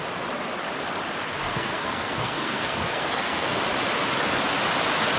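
Mountain stream rushing over rocks, a steady hiss of water that grows gradually louder.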